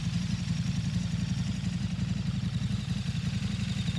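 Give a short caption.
KTM 1290 Super Duke R's 1301 cc V-twin engine idling steadily with a low exhaust note.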